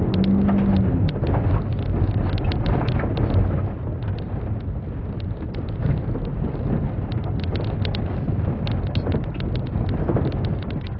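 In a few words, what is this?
car engine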